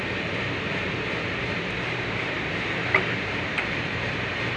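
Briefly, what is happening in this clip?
A few sharp, scattered clicks and taps of a screwdriver working the wire terminals of an air-conditioner outdoor unit's magnetic contactor, over a steady mechanical hum and noise.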